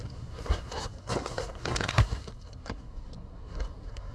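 Shopping bags rustling and being handled in a car's cargo area, with many short crinkles and knocks and two dull thumps, about a second in and just after two seconds, over a low steady rumble.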